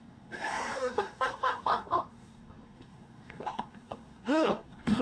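A man's excited vocal sounds: a drawn-out exclamation about half a second in, then a quick run of laughter, about five short 'ha's in under a second, and a loud exclamation again near the end.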